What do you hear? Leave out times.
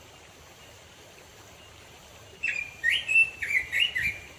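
Pekin robin (red-billed leiothrix) singing.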